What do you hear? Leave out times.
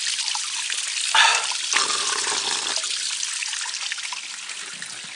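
Mountain spring water trickling down a mossy rock face and splashing onto a man's mouth and face as he drinks from the falling stream, with two heavier spells of splashing.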